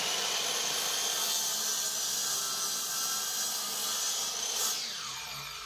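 Sliding compound miter saw switched on and running at full speed as its blade is pulled down through a strip of birch plywood. Near the end it is switched off, and its whine falls away as the blade spins down.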